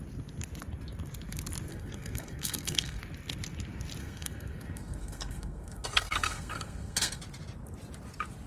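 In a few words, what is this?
clothing handling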